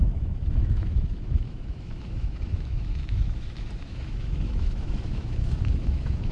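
Wind buffeting the microphone in a fluctuating low rumble as a mountain bike rolls along a dirt trail, with fainter tyre hiss and a few small ticks from the ground.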